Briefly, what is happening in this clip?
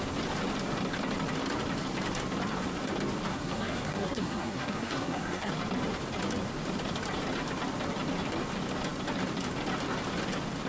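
Rain on window glass: a steady wash of rain with many small drops ticking, over a low rumble.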